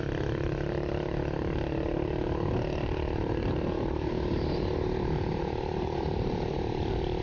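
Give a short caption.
Wind buffeting the microphone of a handlebar camera on a moving bicycle.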